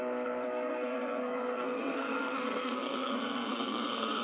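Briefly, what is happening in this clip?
Noise from a ProCo RAT and a Marshall Guv'nor distortion pedal chained into a Marshall mini-stack amp, with the guitar strings held silent: a loud, dense mass of steady tones that is not guitar feedback.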